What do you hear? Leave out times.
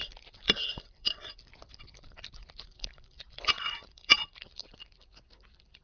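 A toy poodle eating from a ceramic plate close to the microphone.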